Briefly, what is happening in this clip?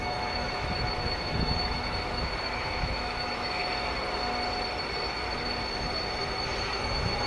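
Class 232/132 'Ludmilla' diesel locomotives, with Kolomna V16 diesel engines, working a loaded tank-wagon train as they approach under power.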